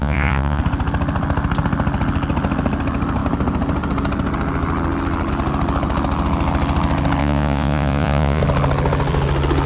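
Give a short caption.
Steady droning hum of rotor aircraft overhead.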